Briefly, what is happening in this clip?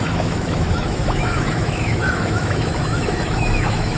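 A thin jet of water from a small homemade pump pouring and splashing onto plastic toy tractors, with a steady faint tone underneath.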